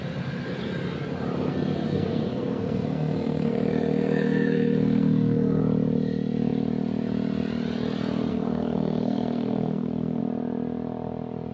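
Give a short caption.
Road traffic passing.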